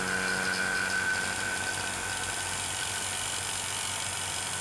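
Small electric vacuum pump running steadily, drawing the air out of a glass jar, with a loud constant hiss. A high whistle fades away over the first couple of seconds.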